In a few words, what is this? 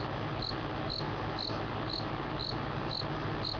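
insect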